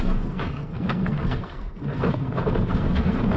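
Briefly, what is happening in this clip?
Mountain bike rolling over a rough dirt trail, with irregular rattles and knocks from the bike, under uneven swells of heavy breathing from the rider.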